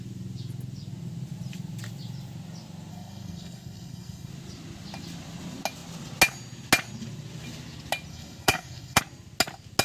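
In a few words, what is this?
hammer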